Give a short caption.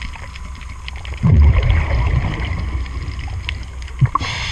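A scuba diver breathing through a regulator underwater.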